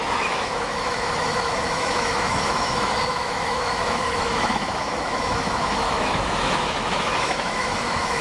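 Container freight train's wagons rolling past close by at speed: a loud, steady rumble of wheels on rail with a faint high whine running through it.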